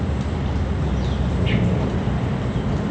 Soundscapes > Nature
Neighbourhood ambient
Neigbourhood Ambient with cars,motorcycles,birds chirping, Recorded using zoom f6 And Bp 4025 mic from audio technica
background, ambience, background-sound, ambient, ambiance, soundscape, atmosphere, general-noise